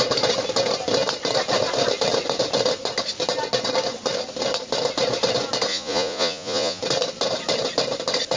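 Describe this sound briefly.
Metal spatula clattering and scraping rapidly against a wok as fried rice is stir-fried, over a steady sizzle.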